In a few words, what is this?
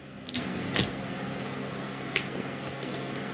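plastic straws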